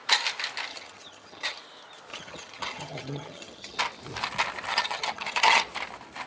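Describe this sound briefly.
Dobermann puppies playing with empty plastic bottles hung on strings: the bottles clatter and crackle in bursts as the pups bite and tug at them against the wire gate, and now and then a puppy yaps.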